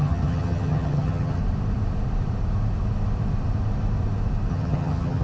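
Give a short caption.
Steady low drone of a box truck's engine and road noise heard inside the cab while driving, even and unchanging throughout.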